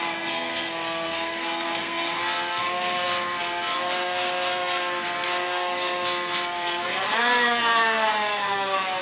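Hand-crank siren wailing at a steady pitch, then rising quickly about seven seconds in as the crank is spun faster and slowly falling again as it winds down.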